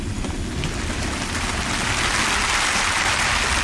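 A soft, even hiss that swells to its loudest about three seconds in and then eases off, over a faint low rumble, with a brief click just before one second.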